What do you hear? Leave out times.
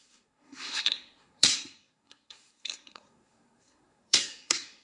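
Plastic draughts pieces tapping and clicking on a wooden board as they are moved and set down quickly. The clicks are sharp and irregular, sometimes two or three in quick succession.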